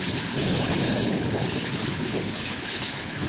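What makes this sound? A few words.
freight train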